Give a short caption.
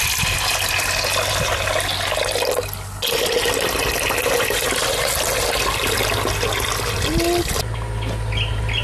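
Water pouring into a stainless steel pot of glutinous rice and sago pearls.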